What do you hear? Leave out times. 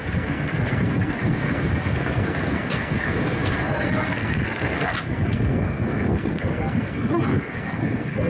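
Wind buffeting the microphone of a camera on a moving bicycle: a loud, steady, uneven rumble.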